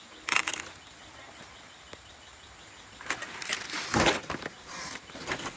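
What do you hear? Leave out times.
Short bursts of rustling and brushing.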